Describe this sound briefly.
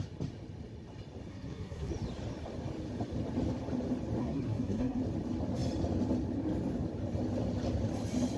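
Double-decker express passenger coaches running over rails and pointwork, heard from an open coach doorway as the train arrives at a station.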